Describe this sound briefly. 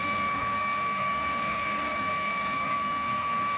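de Havilland Vampire T.11's Goblin turbojet running on the ground, a steady high whistling whine over a rushing roar.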